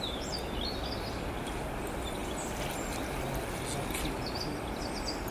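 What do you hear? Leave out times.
Steady low outdoor hiss, with faint short high bird chirps scattered through it.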